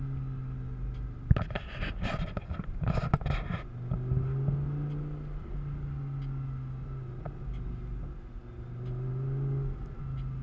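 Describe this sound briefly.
Audi R8 engine heard from inside the cabin while driving.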